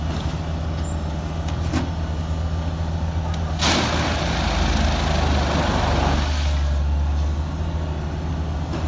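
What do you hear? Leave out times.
Multiple tie tamper track machine running with a steady low diesel drone.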